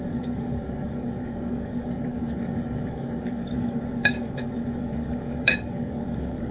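Metal utensil clinking and scraping against an open tin can of wet cat food as the food is scooped out, with faint ticks and two sharper clinks, about three and a half and five and a half seconds in. A steady low hum runs underneath.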